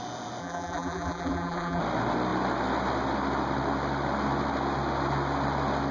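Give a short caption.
Vintage Korvettes (Frigid) box fan started from off on high speed.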